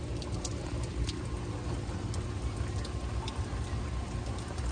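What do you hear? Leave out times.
Steady rain falling during a thunderstorm, a continuous hiss scattered with many sharp individual drop ticks and splashes.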